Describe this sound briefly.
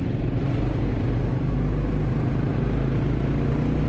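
Quad bike engine running steadily under way, a continuous low drone with road and wind noise.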